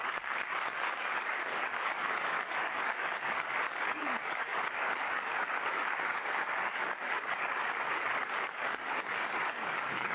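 Audience applauding: dense, steady clapping that starts at once and dies away near the end.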